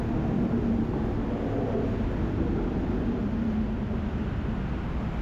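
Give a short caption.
Steady city road traffic from the streets below.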